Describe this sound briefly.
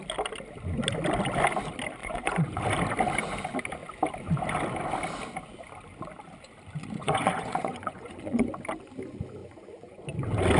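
Underwater sound heard through a camera housing: muffled water movement and gurgling bubbles.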